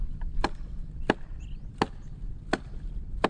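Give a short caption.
A blade chopping into a dead tree branch.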